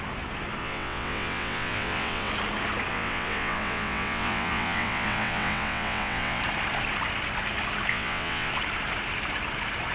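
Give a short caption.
Small rock waterfall of a garden pond, water spilling steadily over the stones and splashing into the pool.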